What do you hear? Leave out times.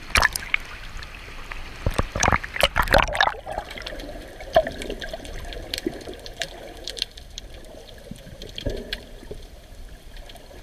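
Running water trickling steadily.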